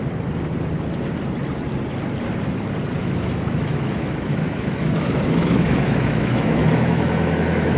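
A boat's engine running steadily on the water, growing louder through the second half as it comes nearer.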